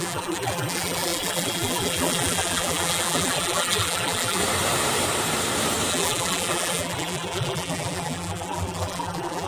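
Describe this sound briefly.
Sugar mill cane-feeding machinery running.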